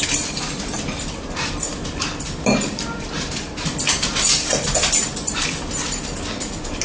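Eating sounds at a table: forks clicking and scraping on plates, with chewing and mouth noises. There is one sharp clink about two and a half seconds in and a busy run of clicks around five seconds.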